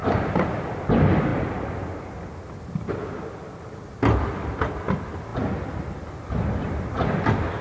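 Skates grinding along the metal edge of a skating box and landing on a hard floor, echoing in a large hall: a string of clacks and thuds with a rough sliding scrape between them. The loudest knock comes about four seconds in.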